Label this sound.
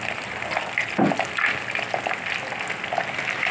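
frying food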